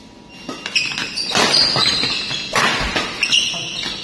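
Badminton rally: sharp racket strikes on the shuttlecock, mixed with squeaks of court shoes on the floor and footfalls, starting about a second in.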